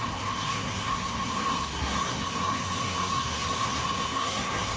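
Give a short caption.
Steady mechanical drone with a constant whine held at one pitch and a shifting low rumble underneath.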